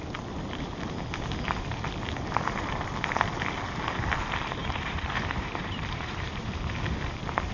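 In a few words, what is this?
bicycle tyres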